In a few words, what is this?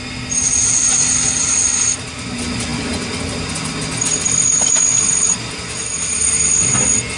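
metal cutting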